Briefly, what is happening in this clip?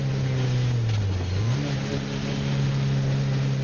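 Sports 2000 racing car engine heard on board, revving hard at racing speed with its pitch climbing steadily.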